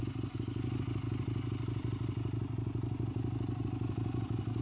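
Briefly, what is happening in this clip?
Aprilia RSV 1000 Tuono's V-twin engine idling at a steady pitch, with no revving.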